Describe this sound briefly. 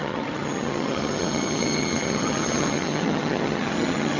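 SBB passenger coaches rolling past a station platform.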